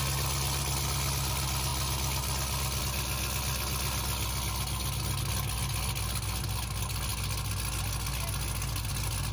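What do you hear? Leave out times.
Supercharged Dodge Charger V8 running through its exhaust.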